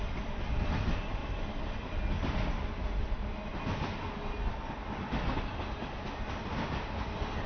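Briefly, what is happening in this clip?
Triple Crown RoadRailer trailer cars rolling past on their rail bogies.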